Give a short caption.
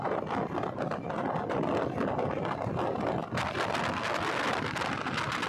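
Express train running at speed, heard from a window: a steady rumble and clatter of wheels on the rails, mixed with wind.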